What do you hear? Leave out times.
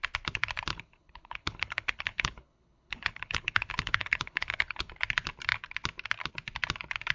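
Fast, continuous typing on an FNK Origin 65A keyboard with Eclair Orange linear switches, plate foam and a tape mod. There are brief pauses a few times.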